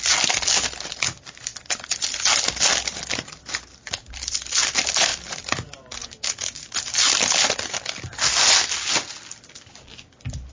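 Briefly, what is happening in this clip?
Trading card packs being opened and handled: wrappers tearing and crinkling and cards sliding against each other.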